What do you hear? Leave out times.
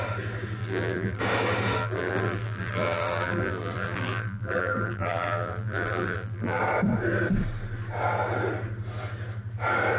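A person breathing hard while grappling.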